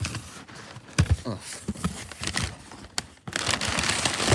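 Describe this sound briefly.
Cardboard box being opened and handled by hand.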